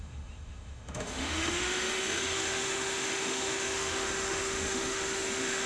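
Vacuum cleaner switched on with a click about a second in, its motor spinning up quickly to a steady pitch and then running with a loud, even rush of suction.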